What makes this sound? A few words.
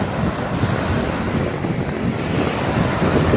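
ocean waves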